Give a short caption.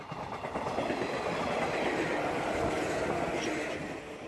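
Shinano Railway 115 series electric multiple unit passing close by, its wheels clattering over the rail joints.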